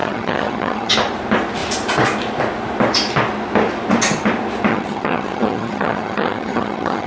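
Pit bull's tail thumping on a plywood floor in a steady rhythm, about two or three knocks a second, over a faint steady low hum.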